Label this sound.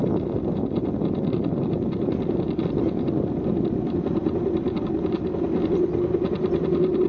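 motorcycle engine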